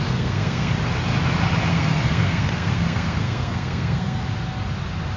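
Road traffic noise: motorcycle and car engines with tyre noise, steady, swelling about one and a half seconds in and easing toward the end.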